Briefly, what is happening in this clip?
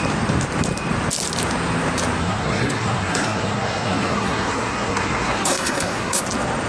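Steady roar of highway traffic with semi trucks passing, a low engine drone under the road noise.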